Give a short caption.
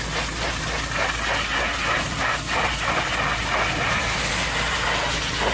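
Hot-water pressure washer jet spraying against the side panels of a box truck's cargo body: a steady, hard hiss of spray with a fast flutter in it.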